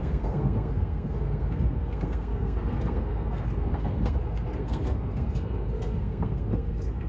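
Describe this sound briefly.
Running noise inside an N700S Shinkansen passenger car: a steady low rumble of the train on the rails, with scattered faint clicks and knocks.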